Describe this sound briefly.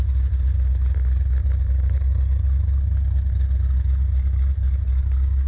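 1979 Corvette L82's 350 V8 idling steadily, heard at the tailpipes with a low, even exhaust note; the engine is running smoothly, which the owner calls better than ever.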